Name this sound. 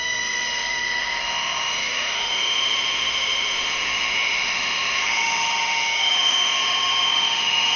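electric motor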